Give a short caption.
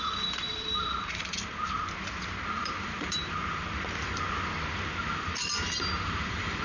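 Light clinks and taps of kitchen utensils as slit green chillies are dropped into an aluminium pressure cooker and a steel spoon is handled.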